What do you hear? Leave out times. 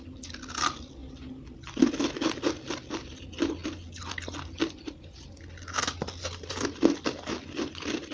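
Chunks of frozen shaved ice being bitten and chewed close to the microphone: rapid, sharp crunching in runs of many bites with short pauses between.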